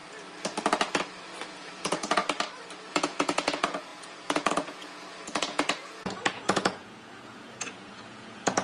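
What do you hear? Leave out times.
A small hammer tapping wooden slats into glued mortises in a board, in quick clusters of light taps.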